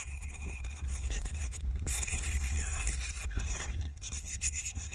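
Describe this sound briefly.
Hardened sabi urushi (lacquer putty) on a kintsugi repair line being sanded down by hand with a small abrasive rubbed over the glazed ceramic bowl: a continuous quick scratchy rubbing.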